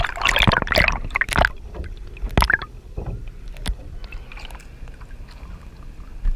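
Sea water splashing and sloshing against a camera held at the surface, loudest in the first two seconds, with another splash just before the third second. Then it goes quieter and muffled as the camera sits underwater, with scattered small clicks.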